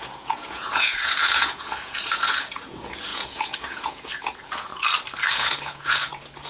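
Close-up eating sounds: several crisp crunches of fried finger crisps (dhumro) being bitten and chewed, the loudest about a second in.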